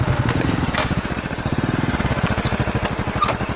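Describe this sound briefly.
Small motorbike engines running at idle.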